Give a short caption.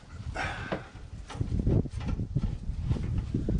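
Irregular clicks, clanks and knocks of hand-tool work on the metal frame of a Toro TimeCutter riding mower, with uneven low rumbling handling noise between them.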